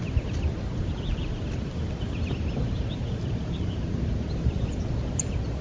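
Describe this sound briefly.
Soft, scattered twittering chirps of a feeding flock of American goldfinches.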